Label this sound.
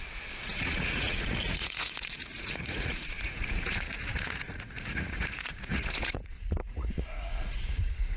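storm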